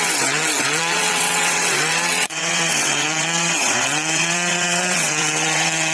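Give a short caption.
Two-stroke gas chainsaw running at high revs while cutting through the base of a tree trunk. The engine pitch keeps dipping and recovering as the chain bites into the wood.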